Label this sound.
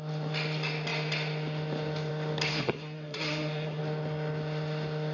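hum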